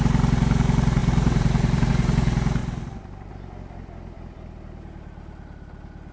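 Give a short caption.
BMW R18's 1,802 cc boxer twin engine.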